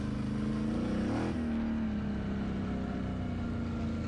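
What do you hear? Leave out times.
ATV engine running steadily under way, heard from on the machine.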